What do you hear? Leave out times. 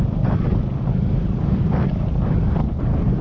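A 125 cc enduro motorcycle's engine running steadily at cruising speed in third gear, with wind on the microphone.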